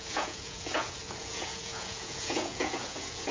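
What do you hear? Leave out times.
Metal spoon stirring and scraping sago pearls (sabudana khichdi) around a metal kadhai, with repeated irregular scrapes and clinks over a steady sizzle of the food frying.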